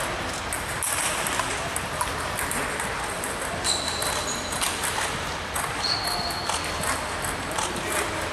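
Table tennis balls clicking irregularly off bats and tables, over a steady low hum. Two short, high squeaks come about halfway through.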